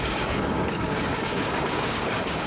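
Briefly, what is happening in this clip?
A freight train passing close by.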